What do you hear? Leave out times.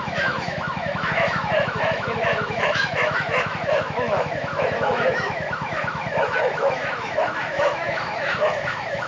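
Several emergency vehicle sirens sounding at once, yelping in fast rising and falling sweeps that overlap, over a steady low hum. These are the sirens of vehicles responding to a fire.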